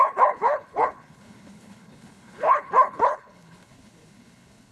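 A dog barking: a quick run of four barks, then three more about two seconds later.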